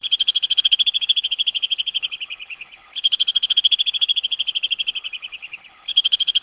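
Alpine swift calling: three long, rapid chittering trills of about three seconds each. Each starts abruptly and fades toward its end.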